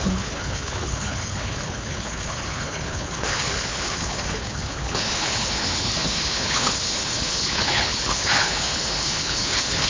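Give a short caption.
Whole chicken roasting on a bamboo spit over a wood fire: a steady hiss with scattered sharp crackles.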